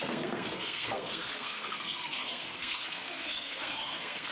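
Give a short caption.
Two R/C monster trucks racing flat out across a concrete floor: a steady, high whine of electric motors and gears mixed with tyre noise.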